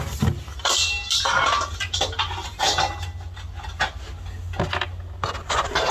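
Scattered light knocks and clicks close by, irregular and unevenly spaced, over a low steady hum.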